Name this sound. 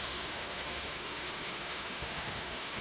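hand plane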